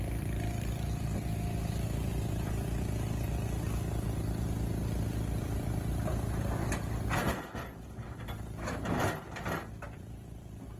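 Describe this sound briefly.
Tata Hitachi Zaxis 120H excavator's diesel engine running steadily under hydraulic load as it digs and loads rock, with scattered knocks and clatter of stone.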